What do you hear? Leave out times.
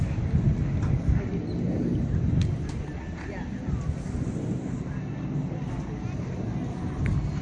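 Outdoor ambience: wind rumbling on the microphone, swelling and fading, with indistinct voices in the background.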